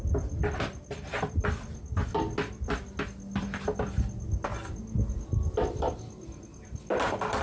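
Wooden spoon scraping and knocking against a bowl as thick guava pulp is emptied into a large aluminium pot: a run of irregular clacks and knocks, with a louder knock near the end.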